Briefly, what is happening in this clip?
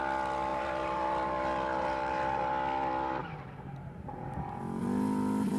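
Turbocharged Polaris RZR XP 900 parallel-twin engine at full throttle under load in sand, held at a steady high rev for long stretches.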